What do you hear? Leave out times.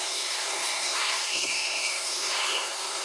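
JNR Class C11 steam tank locomotive venting steam with a loud, steady hiss.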